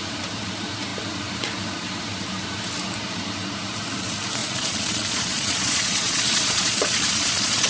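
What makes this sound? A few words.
frying pan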